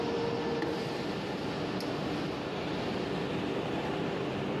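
Steady mechanical din of running woodworking machines, with a light click about two seconds in.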